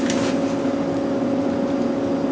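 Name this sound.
plastic bag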